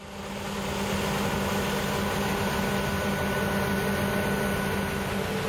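Claas Lexion 770 combine harvester running in the field: a steady engine drone with a faint high whine, fading in about half a second in.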